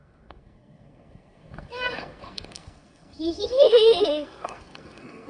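A child's voice calling faintly from some way off, a short call about one and a half seconds in and a longer, high, rising-and-falling call around three and a half seconds in, after a near-silent start.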